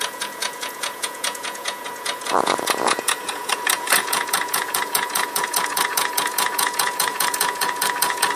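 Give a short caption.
Salvaged printer stepper motor (200 steps per revolution) driven by a Pololu A4988 chopper driver, stepping a drilling-machine carriage along its rail.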